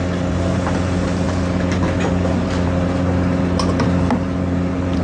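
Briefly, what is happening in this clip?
A steady machine hum with a few sharp clicks and knocks from the rice cooker's metal inner pot being handled.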